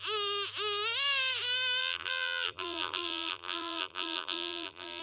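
A young child singing without clear words: a string of short, high held notes, about two or three a second, stepping between two pitches.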